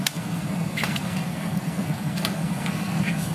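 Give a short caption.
Gas burner running steadily under a large aluminium stockpot of boiling broth, with scattered clinks and scrapes of a metal bowl against the pot as it is scooped and stirred.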